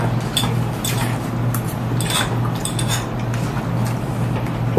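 Forks tapping and scraping on plates during a meal: scattered light clicks every half second or so, over a steady low hum.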